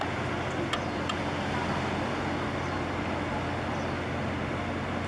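Steady low engine hum of the research vessel New Ocean Researcher 3 under way, over a wash of outdoor noise, with a few short clicks in the first second and a half.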